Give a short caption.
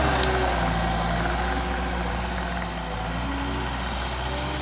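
Caterpillar 259D compact track loader's diesel engine running steadily as the machine drives away carrying logs in its grapple, slowly fading with distance.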